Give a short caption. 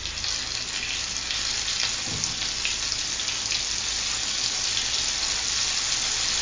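Flour-dredged dory fillets sizzling as they shallow-fry in hot oil in a pan.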